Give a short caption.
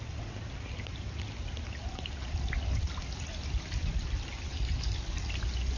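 Water trickling and dripping, with scattered small drops and ticks over a steady low rumble.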